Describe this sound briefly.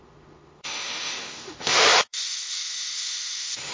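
Plasma cutter hissing steadily as it cuts through steel plate.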